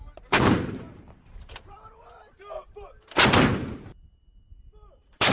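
Three shots from 155 mm M777 howitzers: sharp, heavy bangs about half a second in, in the middle and near the end, each trailing off over about half a second, with faint voices between.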